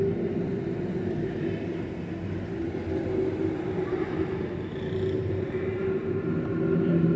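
Motorcycle engine running steadily with a low, even hum, growing a little louder near the end.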